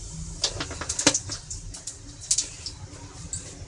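Cumin seeds spluttering in hot oil in a kadai as they temper, with scattered crackling pops at irregular moments over a faint low hum.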